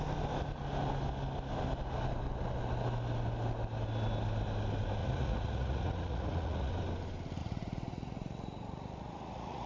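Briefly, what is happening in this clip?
Kawasaki ZX-10R's inline-four engine pulling away and accelerating through several quick upshifts, its pitch climbing and dropping with each gear change.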